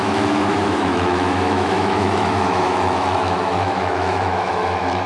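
Several small J-GP3 class racing motorcycles running hard past the track, their engine notes overlapping into a loud, steady whine.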